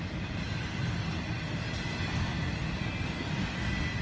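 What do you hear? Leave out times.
Double-stack intermodal freight cars rolling past at steady speed: a continuous rumble of steel wheels on rail with scattered clicks from the wheels over the track.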